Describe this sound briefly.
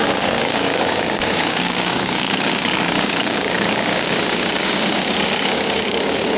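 Racing go-karts' two-stroke engines buzzing as the karts go through a corner, several engines heard at once with their pitches shifting.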